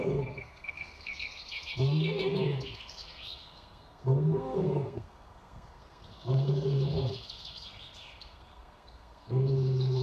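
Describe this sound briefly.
Male lion roaring.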